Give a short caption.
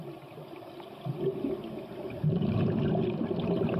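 Scuba diver breathing through a regulator underwater.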